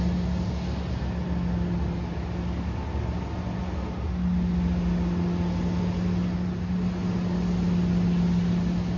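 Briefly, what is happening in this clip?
Tymco regenerative-air street sweeper running while it sweeps: a steady low drone from its engine and blower over a rumble, swelling and easing as it moves.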